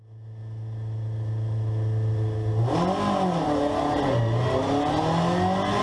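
Race car engine heard from inside the cockpit. It fades in while held at steady revs, then about two and a half seconds in it revs up and pulls away, the pitch climbing and dropping with each upshift.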